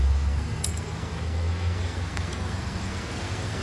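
Low rumble of road traffic, loudest about the first half-second, with a couple of faint light clicks.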